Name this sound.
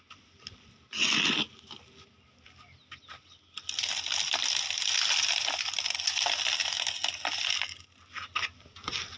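pouring sand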